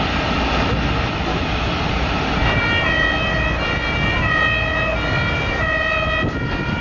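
German two-tone emergency-vehicle siren (Martinshorn) coming in about two seconds in and alternating repeatedly between a high and a low tone, over a steady rumble of engine and street noise.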